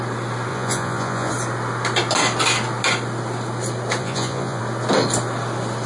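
A split fiberglass cast being worked off a forearm: a few sharp snaps and crackles as the shell is pried apart and the padding pulled, loudest about two seconds in and again about four and a half seconds in, over a faint steady hum.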